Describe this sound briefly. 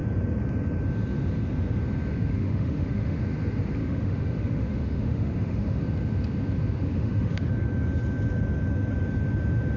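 Steady cabin roar inside a Boeing 737-700 on its landing approach, from its CFM56-7B jet engines and the rush of air past the fuselage, with a thin, steady whine held throughout.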